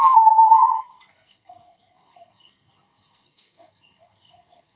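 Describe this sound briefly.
Zebra dove (perkutut) cooing.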